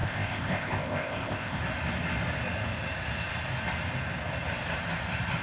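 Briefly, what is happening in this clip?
CN intermodal freight train of container cars passing through a grade crossing, a steady rumble with the clatter of wheels over the rail joints, heard from inside a car.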